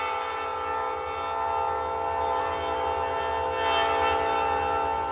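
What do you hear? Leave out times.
Norfolk Southern diesel locomotive's multi-chime air horn sounding for a road grade crossing.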